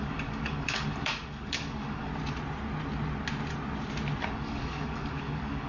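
Kitchen counter handling at an electric contact grill: a few sharp clicks and knocks of utensils and food, the loudest just after a second in, then lighter ticks, over a steady low hum.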